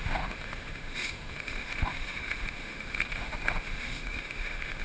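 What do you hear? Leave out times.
Mountain bike riding down a rough dirt trail.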